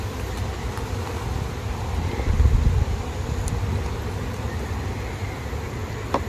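Honeybees buzzing around an open hive super while a metal hive tool works at the frames. There is a single sharp click about six seconds in.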